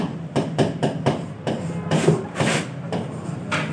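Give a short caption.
Pen tapping and scraping on the surface of an interactive touchscreen board during handwriting: an irregular run of quick clicks.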